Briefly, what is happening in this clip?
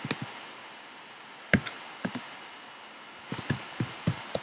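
Typing on a computer keyboard: irregular, faint key taps in short bursts.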